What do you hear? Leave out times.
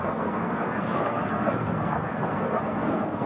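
BAE Hawk T1 jets, each powered by a single Adour turbofan, flying a display: a loud, steady rushing jet noise with no clear rise or fall.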